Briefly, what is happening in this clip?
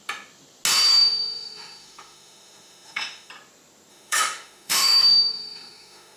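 Hammer blows driving a triangular punch into red-hot steel on an anvil to form the nose.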